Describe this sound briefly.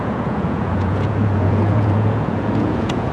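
Outdoor street ambience: steady road traffic noise.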